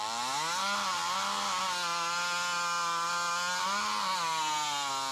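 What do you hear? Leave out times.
Modified two-stroke racing chainsaw cutting through a thick timber beam at full throttle.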